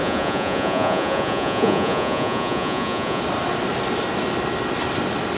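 Captain Morgan 70-proof rum poured onto a red-hot electric stove coil, sizzling with a steady hiss and a few faint scattered crackles.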